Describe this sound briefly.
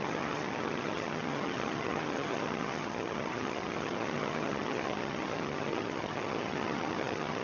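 Steady rush of churning water in a cruise ship's wake, an even noise that does not change.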